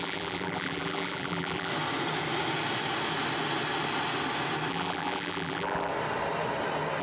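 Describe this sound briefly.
A run of short scraping, rubbing strokes, metal on metal, with a few sharp clicks, as the rusted, seized bolt cutter is worked.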